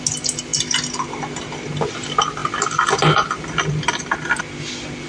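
Thick blended apple and pear juice poured from a jug into a glass tumbler: faint, irregular splashing into the glass, with one sharp click a little over three seconds in.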